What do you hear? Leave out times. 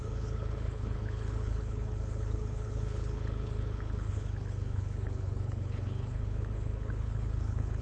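Small motorbike engine running at low speed, with wind rumble on the microphone as it rides.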